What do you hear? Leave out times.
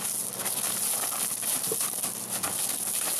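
Donkey hooves scuffling and crunching on gravel as two donkeys play-fight, rearing and wheeling: a quick, irregular clatter of many small impacts.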